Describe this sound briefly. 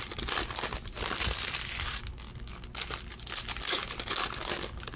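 Foil wrappers of 2017-18 Optic basketball card packs crinkling and tearing as they are ripped open by hand, a continuous run of irregular rustles.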